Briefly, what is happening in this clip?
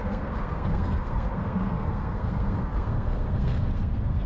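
Steady rush of wind and road noise on a bicycle-mounted camera's microphone while cycling, with a few faint ticks.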